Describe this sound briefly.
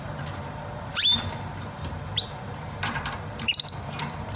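Caged canaries calling.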